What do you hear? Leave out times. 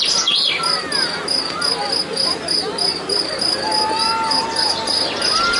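Crickets chirping in a steady, pulsing high drone.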